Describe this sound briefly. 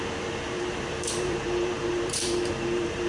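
Steady machine hum like a fan running, with a few short sharp clinks of metal parts and tools as a diesel high-pressure fuel pump is handled and assembled in a bench fixture.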